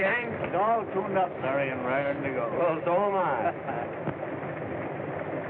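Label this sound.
steam locomotive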